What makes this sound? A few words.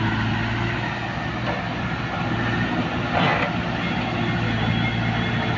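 backhoe loader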